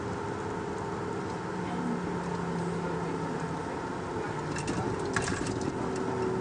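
Bus diesel engine running with its air compressor working, a steady mechanical hum with several steady tones. A few sharp clicks come around four and a half seconds in.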